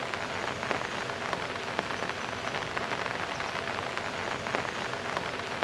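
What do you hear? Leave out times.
Steady rain falling and splashing on hard surfaces: a dense, even patter of many small drop impacts.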